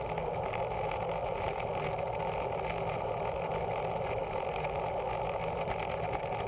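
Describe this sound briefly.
Steady rushing wind on the microphone of a camera riding on a road bike at racing speed, about 20 to 30 mph.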